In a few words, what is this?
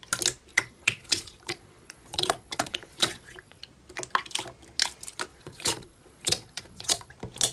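slime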